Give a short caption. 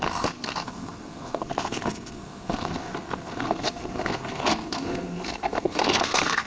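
Cardboard box and plastic packaging being handled as a toy train is taken out: scattered clicks and knocks, with bursts of rustling and scraping.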